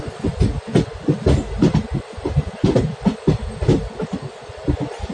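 Passenger train running: wheels clattering over the rails and the coaches rattling, with irregular sharp knocks over a low rumble.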